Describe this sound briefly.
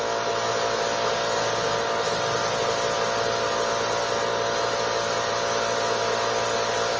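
Electric motor running steadily with a rush of air, as from paint-shop air equipment; a constant whirr and hiss with fixed tones through it that does not change.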